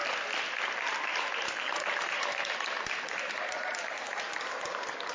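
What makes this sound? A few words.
applause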